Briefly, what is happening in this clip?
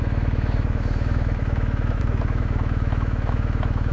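BMW R1250GS boxer-twin motorcycle engine running steadily at low revs, its firing pulses even.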